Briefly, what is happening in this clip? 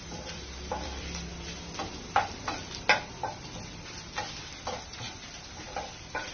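Onions, curry leaves and dried red chillies frying in oil in a kadai, with a faint steady sizzle.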